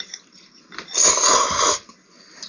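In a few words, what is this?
slurping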